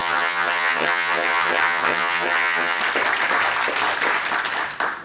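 An audience applauding: many hands clapping in a loud, dense patter that thins out and stops near the end.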